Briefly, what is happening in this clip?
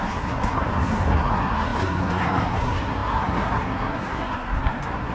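City road traffic: vehicles passing along the street.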